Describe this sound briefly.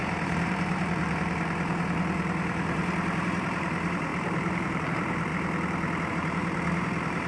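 JCB backhoe loader's diesel engine running steadily under the work of the backhoe arm as it digs and lifts a bucket of rubble.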